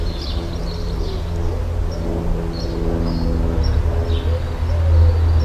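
Small birds chirping and twittering in short high calls scattered throughout, over a steady low hum.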